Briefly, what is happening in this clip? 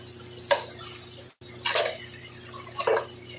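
A metal ladle stirring thick stew in a stainless steel pot, clinking against the pot's rim and side several times, over a steady background hum. The stew is being stirred so it does not stick and burn as it thickens.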